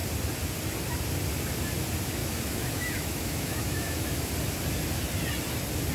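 Steady rushing of a shallow, fast-flowing stream over stones, with a few short high chirps above it.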